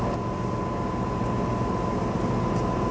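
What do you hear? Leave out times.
Boat's engine running as a steady low drone, with a thin steady high tone over it.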